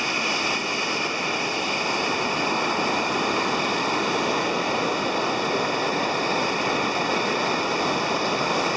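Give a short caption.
Steady rushing of water pouring out below a dam, churning through the concrete outflow channel and down stepped concrete channels, one unbroken roar.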